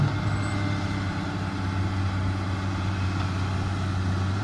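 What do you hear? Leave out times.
Komatsu PC300 hydraulic excavator's diesel engine running steadily while the machine works broken quartzite rock. A few separate sharp knocks break through the drone.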